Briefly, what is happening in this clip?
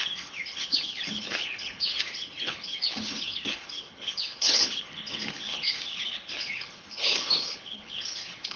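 Small birds chirping steadily, with a hand squishing and stirring watery soaked rice in a steel plate. Now and then there is a sharper wet click or slap.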